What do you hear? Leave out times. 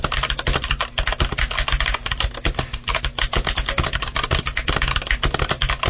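Redragon K596 Vishnu TKL mechanical keyboard with its stock RD Red switches and OEM-profile PBT keycaps, typed on continuously in a quick, dense run of keystrokes.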